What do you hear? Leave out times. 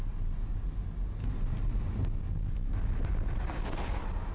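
Low wind buffeting on the microphone and road rumble from a slowly moving car.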